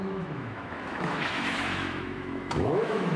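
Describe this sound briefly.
Sport motorcycle engine revved hard several times, its pitch sweeping up and falling back in repeated surges.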